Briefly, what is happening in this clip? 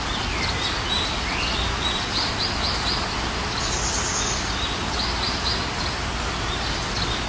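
High chirps, short rapid trills and swooping calls of small animals.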